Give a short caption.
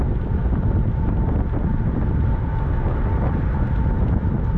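Wind rushing over a bike-mounted camera's microphone as a road bike rides at racing speed of about 26 to 29 mph.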